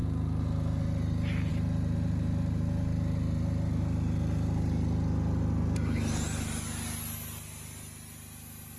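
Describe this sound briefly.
2015 Mosa GE6000SX/GS 6 kVA portable diesel generator running steadily.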